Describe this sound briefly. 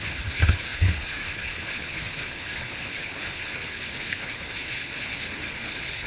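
A large waterfall and rapids in high flow: white water rushing steadily.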